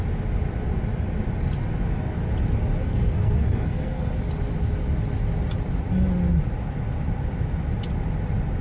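Steady low rumble of a car's engine and tyres on a cracked asphalt lane, heard from inside the cabin, with a few faint ticks.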